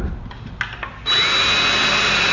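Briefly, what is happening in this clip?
Cordless drill driving screws to fasten figure-eight tabletop clips.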